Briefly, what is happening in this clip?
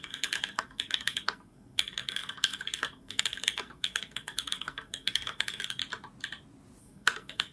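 Continuous typing on a Canoe Gen2 custom mechanical keyboard with an aluminium plate, lubed and filmed Alpaca linear switches and GMK ABS keycaps.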